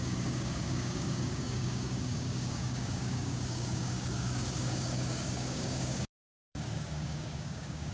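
A motor engine running steadily with a low hum, cut off by a half-second dropout about six seconds in.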